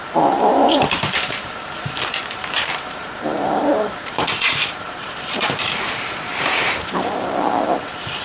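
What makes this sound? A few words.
kitten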